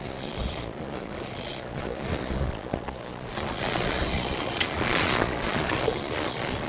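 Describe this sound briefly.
Small wind-driven waves lapping and sloshing close by, with many small splashes and wind on the microphone.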